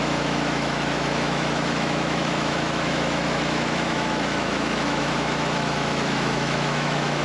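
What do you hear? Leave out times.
Toro Multi Force's engine running steadily while its front power broom sweeps icy snow off pavement, mixed into a dense steady whir.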